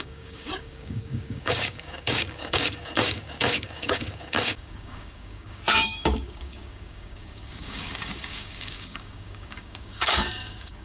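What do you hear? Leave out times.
A knife slicing an onion on a plastic cutting board.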